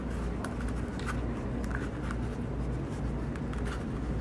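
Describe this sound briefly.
Hand saddle-stitching a leather holster: thread drawn through the stitching holes and the leather handled, giving small scratchy rustles and light ticks, with a few sharper clicks late on. A steady low hum runs underneath.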